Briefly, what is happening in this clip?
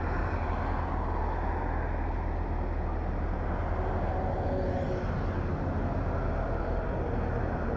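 Portable battery-powered air compressor running steadily with a low hum, pumping air into a punctured tubeless motorcycle tyre.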